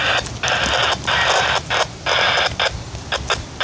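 Railroad scanner radio crackling with choppy bursts of static that cut in and out several times a second.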